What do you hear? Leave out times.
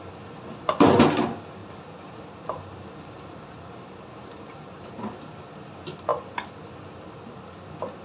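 Wooden spatula stirring and scraping dried shrimp and shallots around a non-stick wok as they fry.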